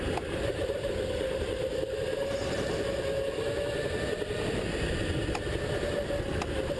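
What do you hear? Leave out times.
Go-kart motor running hard through a lap.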